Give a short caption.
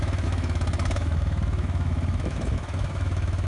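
Cub Cadet XT1 lawn tractor engine running steadily while the tractor pushes heavy snow with its front plow blade, with a few short knocks scattered through.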